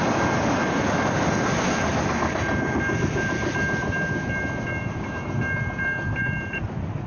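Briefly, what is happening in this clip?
Freight train's last cars rolling past on the rails with a clattering rumble that fades as the train moves away.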